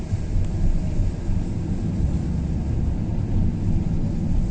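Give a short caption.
Steady low rumble of road and engine noise inside a moving taxi's cabin.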